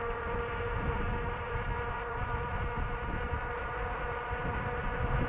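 Electric bike drive motor whining steadily at cruising speed, with wind rumbling on the microphone.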